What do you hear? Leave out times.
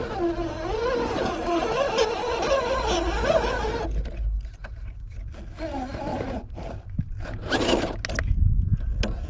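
Radio-controlled car driving, its motor whine rising and falling in pitch with the throttle, with a few short breaks.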